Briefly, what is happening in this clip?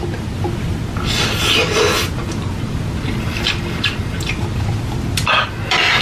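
Close-miked eating and table sounds: wooden chopsticks and a small cup clicking and tapping against a metal tray of noodles, a scatter of light knocks.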